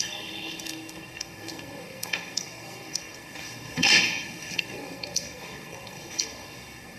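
Fingers picking food off a disposable plate, with one sharp clatter of the plate about three and a half seconds in, between faint mouth clicks from chewing.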